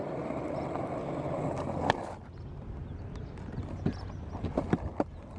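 Penny board wheels rolling over asphalt, a steady rumble that ends with a sharp clack about two seconds in; after that it is quieter, with a few scattered clicks.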